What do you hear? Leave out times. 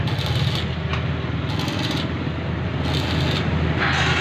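Stick (arc) welding.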